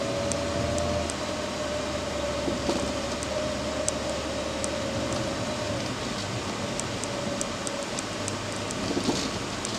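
Car being driven, heard from inside the cabin: steady engine and road noise, with a steady hum that fades out about eight seconds in and a few faint ticks.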